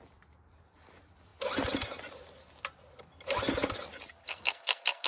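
Briggs & Stratton 6 HP Intek overhead-valve engine on a pressure washer being pull-started twice with the recoil starter, about two seconds apart, with starting spray in the carburetor and the choke closed; it cranks over but does not catch. Near the end comes a quick run of sharp clicks, about five a second.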